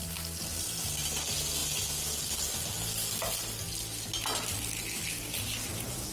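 Beef steak searing in a hot frying pan, a steady sizzle. A few sharp clicks of a knife on a wooden cutting board come through it as a shallot is peeled.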